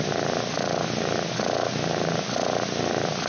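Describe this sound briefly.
Kitten purring softly and steadily.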